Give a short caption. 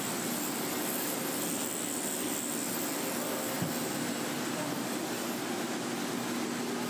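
Corded electric dog-grooming clippers running with a steady hum as they shave a schnauzer's matted coat.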